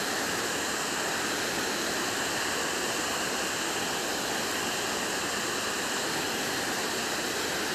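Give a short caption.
Steady rush of river water pouring over a low dam weir.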